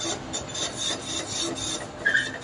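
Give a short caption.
CAT tracked excavator's engine and hydraulics running steadily while the machine travels over crushed stone, its steel tracks clanking and squealing.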